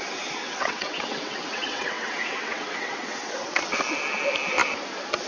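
Outdoor ambience: a steady hiss with scattered small chirps and clicks, and one flat, high-pitched call held for about a second around four seconds in.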